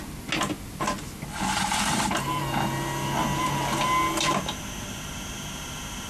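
Grundig 2x4 Super V2000 video recorder's tape mechanism under test: a few sharp mechanical clicks, then the motor-driven mechanism whirring for about three seconds and stopping with a click. The run is smooth and working okay after the drive belt work.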